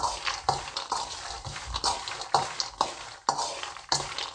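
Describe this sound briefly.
A spoon stirring fried peanuts and spice mix in a large stainless-steel bowl. The dry peanuts rattle and scrape against the steel.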